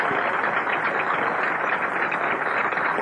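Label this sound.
crowd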